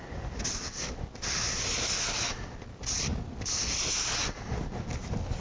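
A paper shop towel rubbing over an RC tire's sidewall and wheel in a few soft wiping strokes, wiping off and thinning the excess tire glue so that it dries faster.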